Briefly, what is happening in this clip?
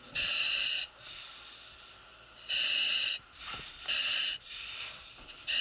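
Firefighter's self-contained breathing apparatus hissing at the mask with each breath.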